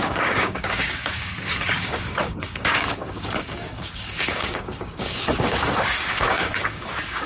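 Thin paper posters rustling and crinkling as they are unfolded and handled, with a few sharper crackles of the paper, the loudest about two and a half, four and six seconds in.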